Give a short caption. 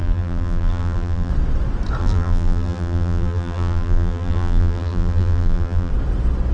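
Engine and road noise inside a moving car.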